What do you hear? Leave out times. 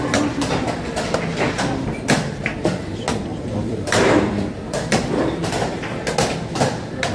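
Rapid, irregular clicks and knocks of plastic chess pieces set down on a board and of chess clock buttons being pressed in a blitz time scramble, over a murmur of voices.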